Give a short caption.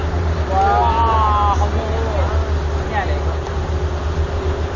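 Speedboat engine running with a steady low hum as the boat moves slowly through the water.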